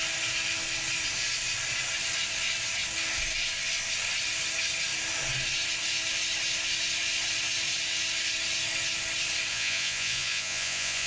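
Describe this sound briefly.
A power tool running steadily: a motor hum under a harsh, hissing working noise.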